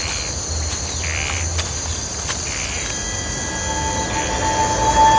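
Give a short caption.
Steady high-pitched chirring of insects over a low rumble of outdoor ambience.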